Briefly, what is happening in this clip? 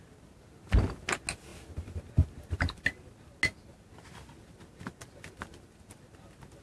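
Scattered light clicks and taps of a paintbrush against a clear plastic bowl as thick acrylic paint is thinned with water and stirred, with a few louder knocks of supplies being handled.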